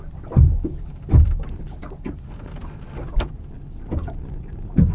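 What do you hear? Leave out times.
Ambient sound bed.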